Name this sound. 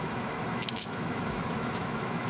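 boiling water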